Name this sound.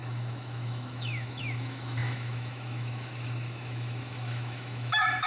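rooster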